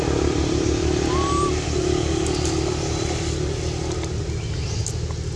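A motor vehicle's engine running steadily off screen, a low drone that eases a little about two thirds of the way through. A brief squeak comes about a second in.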